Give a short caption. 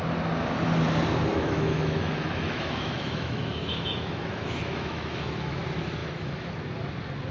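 Road traffic passing close by.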